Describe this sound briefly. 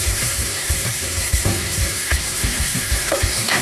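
Beef chunks sizzling in hot olive oil with a sofrito of onion, pepper and carrot in a large aluminium pot, stirred with a slotted metal spoon. A steady frying hiss, with a few short knocks of the spoon against the pot.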